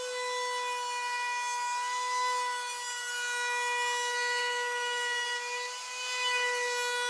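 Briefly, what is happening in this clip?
Router with a binding cutter bit running at a steady high whine, cutting the binding channel around the edge of an acoustic guitar body as the body is guided past it in a channel-routing jig.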